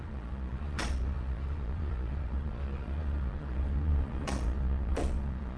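Ship's engines running with a steady low drone heard on the bridge. Three short, sharp clicks cut across it, one about half a second in and two close together near the end.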